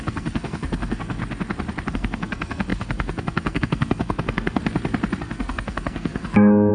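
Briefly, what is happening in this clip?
Helicopter rotor blades chopping fast and evenly.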